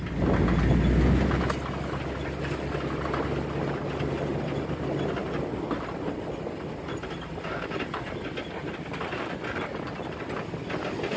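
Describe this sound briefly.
Off-road vehicle engine running as it drives a rough dirt trail, the engine pitch rising and falling, with tyre and wind noise.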